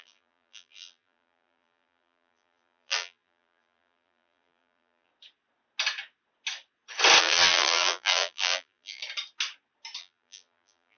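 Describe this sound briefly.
Cordless impact wrench hammering on bolts in short bursts.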